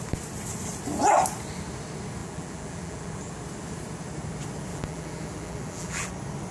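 A small dog gives one short bark about a second in, the loudest sound here, followed by a fainter, higher yelp near the end.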